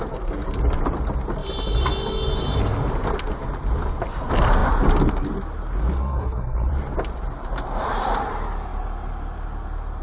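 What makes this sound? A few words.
vehicle interior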